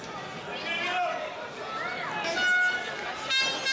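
Shouted calls from players and spectators at an outdoor football match, short calls rising and falling in pitch, with one held call about two and a half seconds in, over steady background crowd noise.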